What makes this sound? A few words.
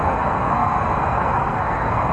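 golf club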